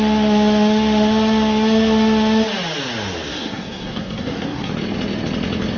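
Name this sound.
chainsaw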